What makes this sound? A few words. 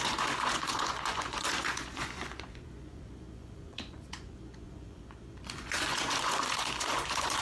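plastic bag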